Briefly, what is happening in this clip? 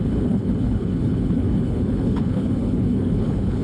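Steady low rumble of a jet airliner's engines and airflow heard inside the passenger cabin during the descent on approach.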